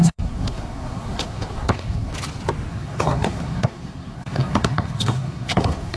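Basketball bouncing on an outdoor hard court: a string of sharp, irregular thuds over a few seconds.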